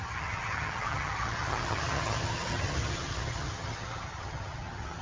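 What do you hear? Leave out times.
Road traffic passing: a steady low rumble under a hiss, swelling and fading as several vehicles go by.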